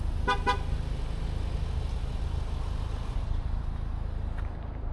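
Two quick toots of a car horn about half a second in, over a steady low vehicle rumble.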